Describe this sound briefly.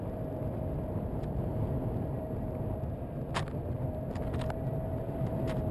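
Solowheel self-balancing electric unicycle riding along wet asphalt: its hub motor gives a steady whine that wavers slightly in pitch over a constant low tyre and road rumble.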